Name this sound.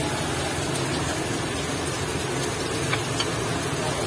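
machine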